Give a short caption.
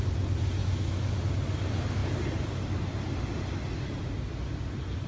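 Canadian Pacific double-stack container freight train rolling past, with a steady rumble of wheels on rails.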